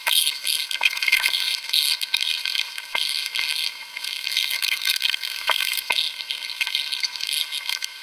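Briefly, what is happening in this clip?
Wax crayons scribbling on paper in quick scratchy strokes that come and go, with occasional sharp clicks.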